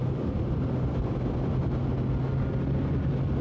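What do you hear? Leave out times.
Motorcycle engine heard from on board over wind rush.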